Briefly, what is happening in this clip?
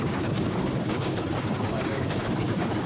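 Steady, loud rumbling noise of a moving vehicle's interior, picked up by a phone's microphone.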